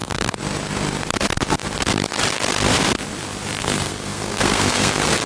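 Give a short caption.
Static hiss and a steady buzz on the audio channel of an analog FPV video link, broken by many sharp crackles as the signal drops in and out.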